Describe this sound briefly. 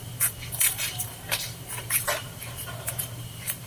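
Small handheld scissors snipping a round out of a scrap of coloured paper: a string of faint, short snips at an uneven pace.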